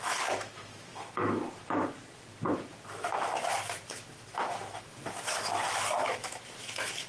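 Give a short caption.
Cardboard box and packing being handled while a riflescope is unpacked: irregular knocks, scrapes and paper rustles as the scope, lens caps and box are lifted out and set down on the table.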